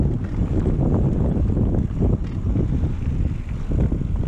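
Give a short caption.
Wind buffeting the action camera's microphone, with tyre rumble and irregular knocks and rattles from a mountain bike riding down a dirt singletrack.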